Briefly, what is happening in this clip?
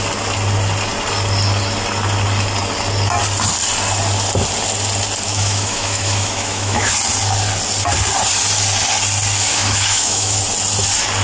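Rice noodles with beef balls and vegetables stir-frying in a nonstick wok, the spatula stirring and tossing them.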